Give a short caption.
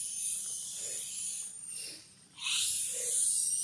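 Baby macaque screaming in long, high-pitched cries.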